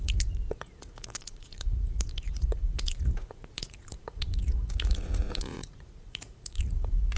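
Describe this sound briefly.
Close-miked ASMR mouth sounds: a dense run of wet lip and tongue clicks and smacks.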